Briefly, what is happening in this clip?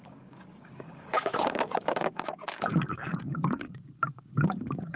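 Water sloshing and gurgling as the camera microphone dips in and out of the sea beside a kayak, with irregular knocks and clicks from handling.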